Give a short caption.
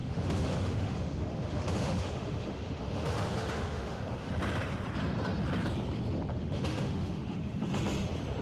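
Double-stack intermodal well cars rolling past at close range: a very loud, steady rumble of steel wheels on rail, with repeated clacks as wheel sets cross a rail joint.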